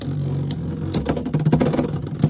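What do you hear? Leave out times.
Beyblade X battle: Helm Knight and Scythe Incendio spinning in a plastic stadium, with a steady whir and rapid clicking clashes as the tops hit each other.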